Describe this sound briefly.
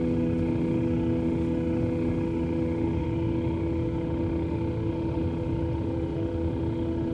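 Cabin drone of a Boeing 737-800 heard from a seat over the wing, its CFM56-7B turbofans running steadily during the climb after takeoff. A constant hum of several steady tones over a low rushing airflow noise.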